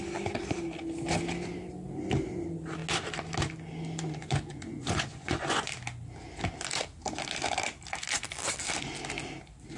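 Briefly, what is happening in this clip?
Magic.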